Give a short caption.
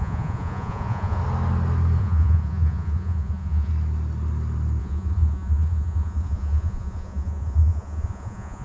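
Outdoor field ambience.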